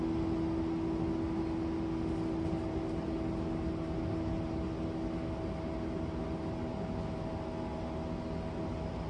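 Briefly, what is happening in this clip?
Running noise inside a JR East E235-1000 series electric train at speed: a steady traction-drive whine over the rumble of wheels on rail. The whine sinks slightly in pitch and the sound eases a little as it goes.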